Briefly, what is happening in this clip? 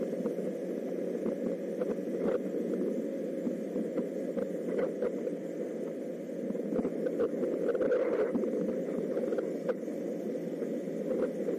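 A 125 cc single-cylinder motorcycle running steadily while being ridden, heard from on board.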